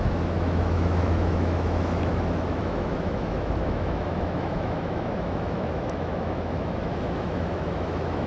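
A steady wash of ocean surf breaking on the reef below, mixed with wind noise on the microphone. The low wind rumble is heaviest in the first couple of seconds and then eases.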